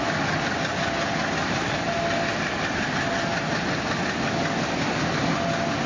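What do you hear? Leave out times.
A diesel-hauled train approaches on the rails, its rumble growing steadily louder.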